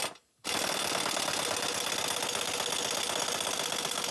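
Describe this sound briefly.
Impact wrench hammering rapidly in four long runs, driving the screw of a U-joint press to push the bearing caps out of a driveshaft yoke.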